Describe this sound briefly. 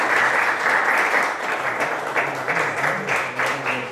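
Audience applauding.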